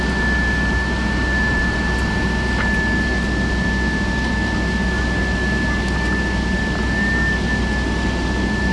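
Steady cabin noise of a Boeing 757-200 taxiing: the jet engines running at idle under a low rumble and air hiss, with a constant high-pitched whine.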